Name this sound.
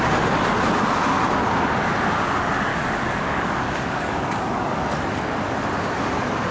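road traffic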